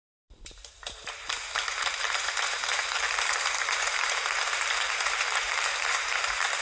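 Audience applause from many people clapping. It starts after a brief silence about half a second in, builds quickly, and then holds steady.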